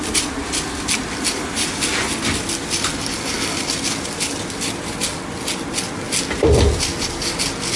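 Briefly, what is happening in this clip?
A few dull thumps and knocks.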